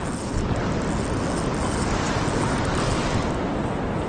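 Steady wind buffeting the microphone, a rushing noise heavy in the low rumble, over the wash of the sea and surf on the reef.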